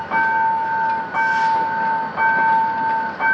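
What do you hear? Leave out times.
Level-crossing warning bell ringing in quick, even strokes, a two-tone ring that keeps going, over the rumble of passenger coaches rolling past.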